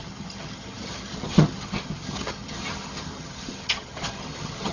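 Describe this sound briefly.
A handful of scattered knocks and clicks over a low room hum.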